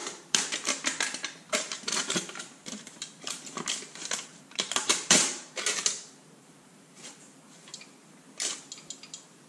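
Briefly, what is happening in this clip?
Aluminum foil crinkling and crackling as a welded foil pouch is pulled open and flattened by hand: irregular bursts of sharp crackles.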